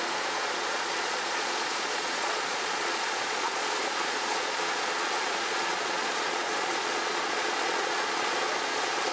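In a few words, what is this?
firework fountain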